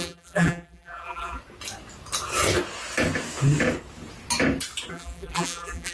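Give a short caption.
Close-up eating sounds: slurping and chewing of kalguksu noodle soup, with spoons clicking against bowls now and then.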